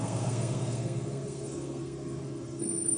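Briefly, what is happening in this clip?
Yutong ZK6890HGQ city bus's Yuchai YC4G200-50 engine running steadily as the bus drives, a low drone heard from inside the passenger cabin along with road noise.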